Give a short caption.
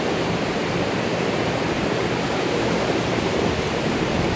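Steady wash of ocean surf breaking on the beach, mixed with wind.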